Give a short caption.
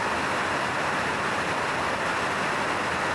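Waterfall with several streams plunging into a pool: a steady, unchanging rush of falling and splashing water.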